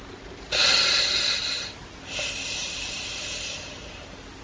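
A woman breathing heavily: two long, noisy breaths, the first about a second in and the second just after the middle.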